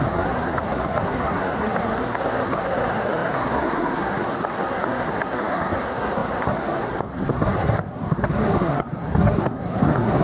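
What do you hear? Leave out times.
Fireworks display.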